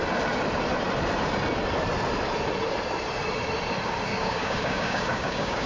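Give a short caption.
Freight cars rolling past close by: the steady, loud rumble and clatter of steel wheels running on the rails as car after car goes by.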